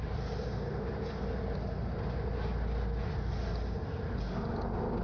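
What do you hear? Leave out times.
Khlong Saen Saep express boat's diesel engine running with a steady low rumble as the boat lies alongside the pier, heard from on board.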